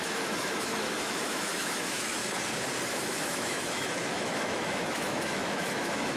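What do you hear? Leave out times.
Freight train wagons rolling past close by, a loud steady clatter of steel wheels on the rails that does not let up.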